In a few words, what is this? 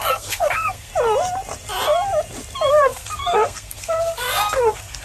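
puppy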